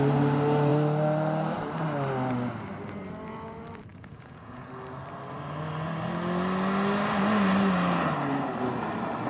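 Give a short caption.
Toyota Celica's four-cylinder engine being driven hard, its pitch rising under acceleration and falling away as it slows, several times over. Its sound swells as the car comes close and fades as it moves off.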